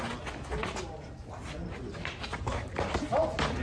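Sharp knocks and clacks, several scattered through the moment, as two fighters exchange blows with short sticks, with a brief shouted exclamation near the end.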